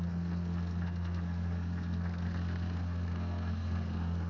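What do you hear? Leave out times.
Heavy diesel engine of farm machinery running steadily at a constant speed, a low even drone.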